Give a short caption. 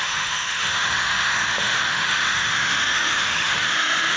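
Small electric motors and gearbox of a Tamiya tracked tank chassis whining as it drives, sped up to double speed.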